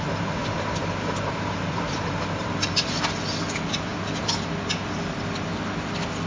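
A metal utensil clinks against a stainless steel pot several times as boiled cabbage leaves are lifted out, over a steady low hum.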